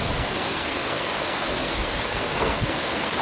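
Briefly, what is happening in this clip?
Steady outdoor wind noise.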